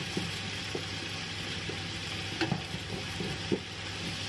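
Chop suey vegetables and mushrooms sizzling in oil in an electric skillet as a spatula stirs and turns them. The spatula knocks against the pan a few times, most plainly about two and a half and three and a half seconds in.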